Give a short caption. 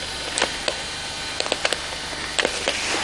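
Handling noise from a handheld camcorder.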